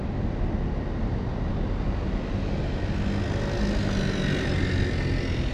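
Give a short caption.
Steady low city traffic rumble.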